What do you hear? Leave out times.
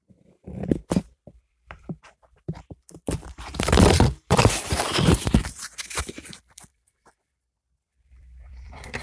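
Handling noise at a workbench: a few small clicks and knocks.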